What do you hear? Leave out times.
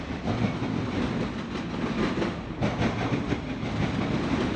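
A freight train of autorack cars rolling past.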